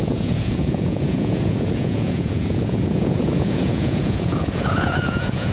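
Sea wind buffeting the phone's microphone as a steady low rumble, over the wash of fairly strong surf breaking on the shore.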